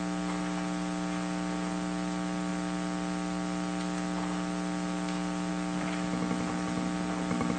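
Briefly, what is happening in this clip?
Steady electrical hum with a stack of overtones, faint under room tone. A few soft rustles and clicks come and go.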